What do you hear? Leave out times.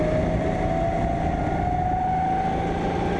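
Go-kart engine running hard around a track.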